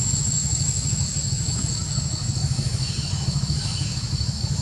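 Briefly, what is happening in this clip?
Outdoor ambience of insects buzzing, with two steady high-pitched tones that pulse softly, over a steady low rumble.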